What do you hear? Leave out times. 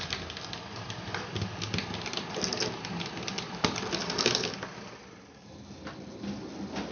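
Motorised model PCC tram running on small-gauge track, its wheels and mechanism clicking and rattling.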